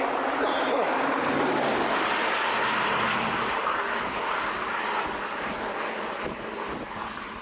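A vehicle passing close by on the interstate: a rushing tyre-and-air noise that swells just before the start and slowly fades away.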